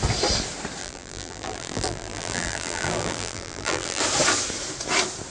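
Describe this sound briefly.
Scattered knocks, clicks and rustling from gear being handled and fabric brushing inside a small ice hut.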